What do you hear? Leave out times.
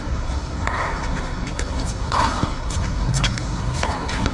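Pickleball paddles striking a hard plastic ball in a rally.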